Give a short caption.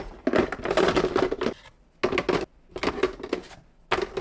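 Rapid, irregular knocks and clatter of kitchenware being handled on a hard surface.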